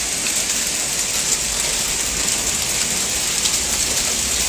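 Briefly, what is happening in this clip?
Hailstorm: hail and rain pelting down steadily, a dense hiss full of countless small ticks of hailstones striking car roofs and the ground.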